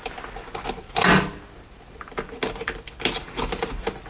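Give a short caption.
Fillet knife cutting and scraping along a halibut's back bones, giving a scattered run of light clicks and taps.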